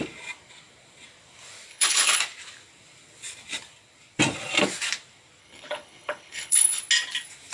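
A wooden birdhouse box being handled and set down on a workbench: a few separate knocks and scrapes of wood on the bench, with a cluster of sharp clicks near the end.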